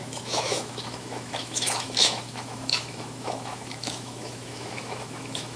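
Korean instant ramen noodles being eaten: soft chewing and slurping, a scattering of short, faint mouth sounds.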